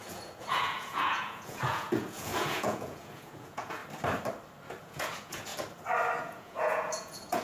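Cats pawing and tumbling against a cardboard box, with sharp knocks and scuffs of cardboard on a tile floor. A few short animal calls come in between, in clusters about half a second in and again around two thirds of the way through.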